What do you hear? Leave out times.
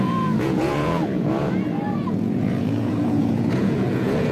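Racing motorcycle engines revving up and down as the bikes pass on a dirt motocross track, the pitch rising and falling over and over.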